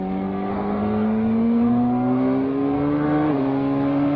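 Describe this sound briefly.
Suzuki GSX-R sportbike's inline-four engine through an aftermarket Werx exhaust, running hard at track pace. The revs rise and fall in long sweeps.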